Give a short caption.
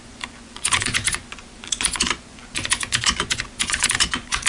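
Fast typing on an SPC Gear GK540 Magna mechanical keyboard with clicky Kailh Blue switches and a one-layer tape mod.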